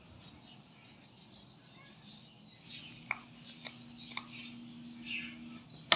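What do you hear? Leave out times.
Small scissors snipping through yarn fringe.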